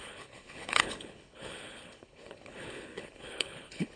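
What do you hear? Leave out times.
Footsteps crunching and rustling through dry fallen leaves, uneven and irregular.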